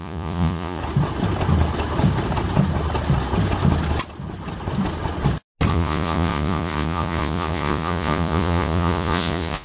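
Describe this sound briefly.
Vintage stationary engines running, heard as a series of short clips of different engines that cut abruptly from one to the next. The last is a green Lister stationary engine.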